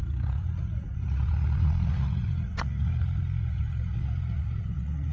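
A vehicle engine running steadily at low revs, a low hum that swells slightly in the middle, with one sharp click about halfway through.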